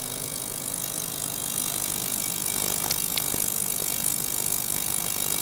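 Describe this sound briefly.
Small ultrasonic cleaner running with a steady buzz while a small pump keeps a thin stream of water pouring into its tank.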